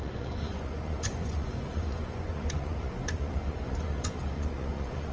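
About seven faint, scattered small clicks of little cassette-deck parts being handled during fitting of a new roller, over a steady low hum.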